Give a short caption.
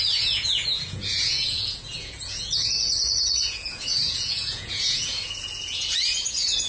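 Arlequim Portuguese (Portuguese Harlequin) canary singing.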